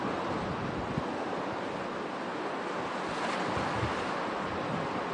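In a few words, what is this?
wind and rain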